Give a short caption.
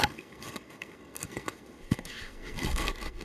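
Split firewood and kindling being handled.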